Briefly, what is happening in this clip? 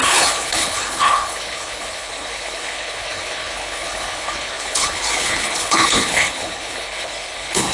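Diced carrots, green peppers, onions and liver sizzling steadily in groundnut oil and butter in a frying pan.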